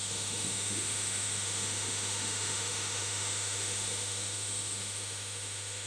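Four-cylinder engine of a 1995 Honda Prelude idling steadily, heard up close in the open engine bay: a constant low hum with a steady high hiss over it.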